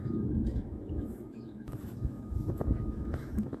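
Handling noise and footsteps of someone walking through snow while carrying the camera: an uneven low rumble with a few soft crunches.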